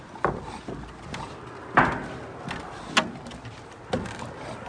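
Footsteps knocking on the wooden planks of a footbridge as a person and a bulldog walk across it: about six uneven knocks, the loudest about two seconds in.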